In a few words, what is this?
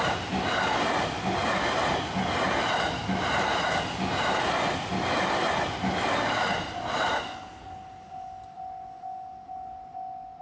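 railroad crossing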